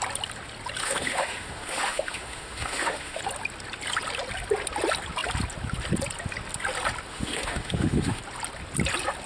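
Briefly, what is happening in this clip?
Shallow water lapping and trickling among shoreline rocks, with many small scattered ticks and splashes.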